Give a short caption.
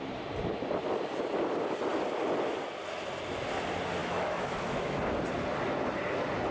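Boeing 737-900ER's twin CFM56-7B turbofan engines at take-off thrust during the take-off roll and lift-off: loud, steady jet noise.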